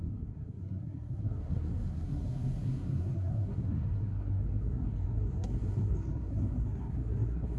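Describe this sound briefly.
Car driving through city streets: a steady low rumble of engine and road noise, easing off briefly a couple of times.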